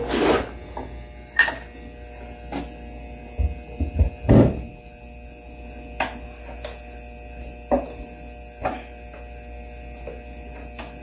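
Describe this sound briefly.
Hand ratchet and metal tools clicking and clinking on the oil pan bolts of an engine on a stand, in scattered short bursts.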